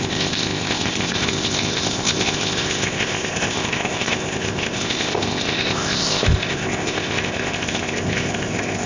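Two steaks sizzling and crackling in a hot frying pan on a camp stove, with a single low knock about six seconds in.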